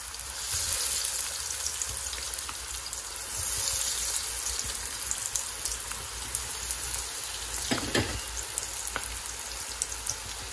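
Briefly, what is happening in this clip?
Breaded kebabs deep-frying in hot oil in an iron karahi.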